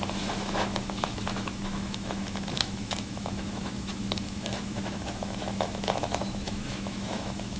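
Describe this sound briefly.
Metal zipper slider being fitted onto a zipper's tape by hand: faint scattered clicks and scrapes of the slider against the teeth, over a steady low hum.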